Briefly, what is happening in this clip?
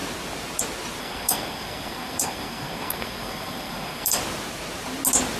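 Computer mouse clicking as points of a mask path are placed with the pen tool.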